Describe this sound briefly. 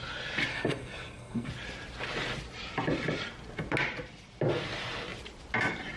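Screwdriver prying the lid off a metal gallon paint can, worked around the rim: about a dozen sharp metal clicks and pops.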